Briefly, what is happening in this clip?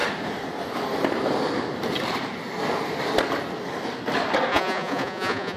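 Skateboard wheels rolling over concrete bowls and transitions, a continuous rolling noise broken by frequent sharp clacks and knocks of boards and trucks striking the concrete.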